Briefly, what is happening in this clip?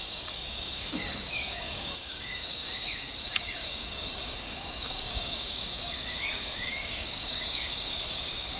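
A steady outdoor chorus of insects chirring, with a few sharp ticks.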